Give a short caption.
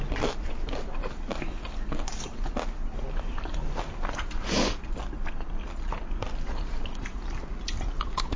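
Mouth sounds of two people eating tteokbokki: chewing, biting and slurping close to the microphone, with irregular clicks of chopsticks and a fork against the pan.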